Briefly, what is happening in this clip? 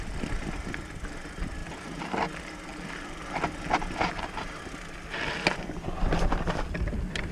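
Mountain bike rolling down a stony dirt singletrack: tyres crunching over loose stones and rocks, with scattered sharp clicks and rattles from the bike.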